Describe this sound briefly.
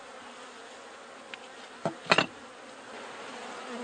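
Honeybees humming steadily around an open horizontal hive.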